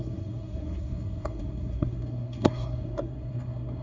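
A tennis ball bounced on a hard court several times, about five light taps a little over half a second apart, the loudest about two and a half seconds in, over a low steady background hum.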